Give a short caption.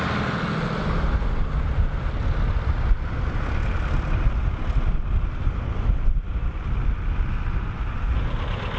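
Diesel tractor engines running under load as they pull ploughs, heard in several shots in turn. First a steady low engine note.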